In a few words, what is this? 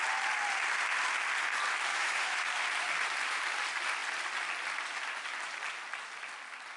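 audience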